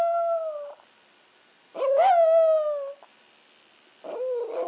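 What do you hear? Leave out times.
A Chihuahua howling.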